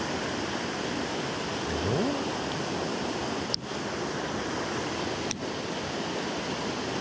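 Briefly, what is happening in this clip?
Rain-swollen mountain stream rushing steadily over shallow rocky riffles.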